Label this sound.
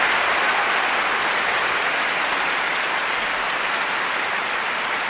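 audience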